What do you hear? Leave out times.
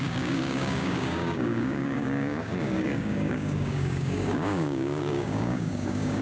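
Four-stroke motocross bike engines revving hard and easing off over and over as the bikes ride the dirt track, the pitch climbing and dropping with throttle and gear changes.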